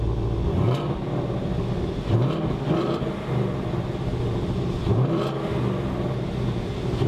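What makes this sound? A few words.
car exhaust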